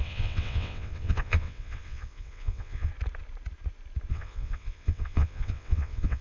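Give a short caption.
Mountain bike riding down a rocky dirt singletrack, heard from a helmet-mounted camera: a steady low rumble of wind and rolling tyres, with frequent sharp knocks and rattles as the bike hits bumps and stones.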